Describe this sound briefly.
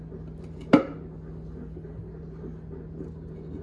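Metal clanks as the lid and the metal resin-casting molds knock against a steel pressure pot.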